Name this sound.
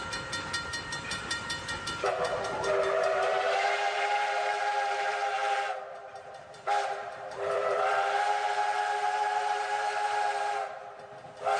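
steam locomotive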